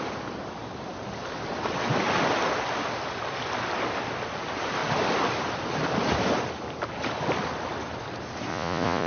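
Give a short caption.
Rough sea.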